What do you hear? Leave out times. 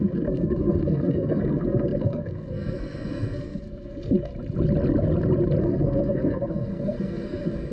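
Scuba diver's breathing heard underwater through the regulator: a short hiss of each inhale.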